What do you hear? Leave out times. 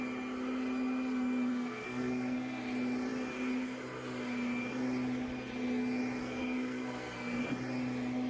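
Kirby Avalir upright vacuum running on carpet: a steady motor hum with a thin high whine on top, its level swelling and dipping slightly as the head is pushed back and forth.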